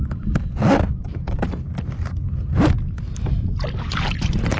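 Zipper on a soft insulated cooler bag being worked, in short rasping pulls with scraping of the bag's fabric in between.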